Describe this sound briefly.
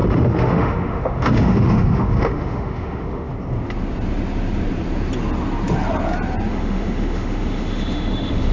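Dashcam audio of road crashes.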